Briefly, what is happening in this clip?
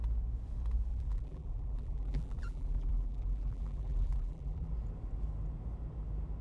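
Car driving through a road tunnel, heard from inside the cabin.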